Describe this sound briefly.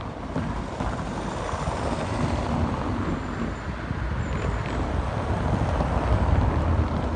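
Cars passing on a cobbled street, their engine and tyre noise swelling and fading several times as each goes by.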